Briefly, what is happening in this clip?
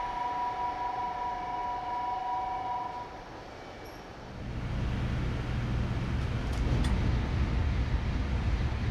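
A Tokaido Shinkansen train passing through the station at high speed.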